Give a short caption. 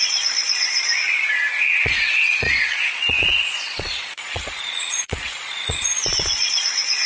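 Woodland ambience of birds calling: a long, steady, high whistled note and a cluster of chirps.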